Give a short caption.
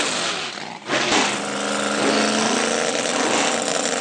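Fox-body Ford Mustang drag car's V8 engine at high revs during launches and a burnout, in three clips joined by abrupt cuts, its pitch wavering and gliding up and down.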